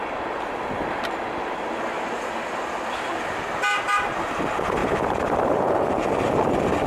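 1996 Ford Bronco with its 5.8-litre V8 driving past, its engine and tyre noise growing louder as it nears. Its horn gives two short toots about four seconds in.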